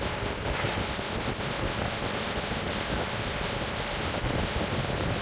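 Motorboat under way on a river: wind buffeting the microphone over the steady rush of water along the hull, with the boat's motor running beneath.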